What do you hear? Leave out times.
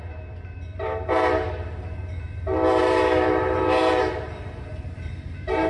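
Grade-crossing bell ringing steadily while an Amtrak P42DC Genesis diesel locomotive approaches, its low engine rumble growing louder.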